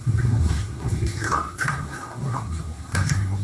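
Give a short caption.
Close chewing and mouth-smacking of people eating rice and fried chicken with their hands, heard as a run of small wet clicks.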